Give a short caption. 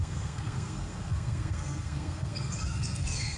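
High-pitched animal chirps and squeaks.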